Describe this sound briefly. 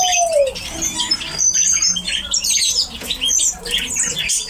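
Caged pine grosbeaks chirping and twittering throughout.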